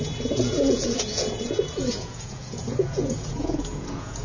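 Domestic pigeons cooing, many low coos from the flock overlapping without a break.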